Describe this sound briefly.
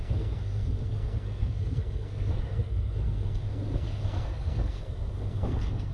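Boat's outboard motor idling, a steady low hum.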